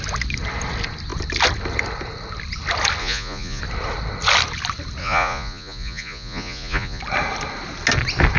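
Fish being brought alongside a small boat and netted: scattered knocks and taps against the hull and gear over a steady low rumble, with louder thumps and knocks near the end as the fish reaches the net.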